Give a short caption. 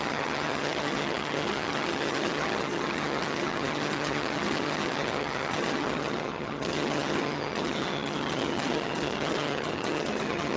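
Dense New Year fireworks and firecrackers going off all over a city, a continuous din of bangs and crackling.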